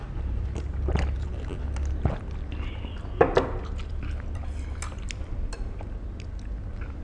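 A heavy glass beer mug set down on a wooden table with a sharp double knock about three and a half seconds in, amid lighter clicks of chopsticks and tableware over a low, steady room hum.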